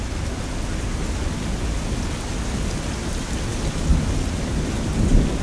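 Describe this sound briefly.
Steady rain falling during a thunderstorm.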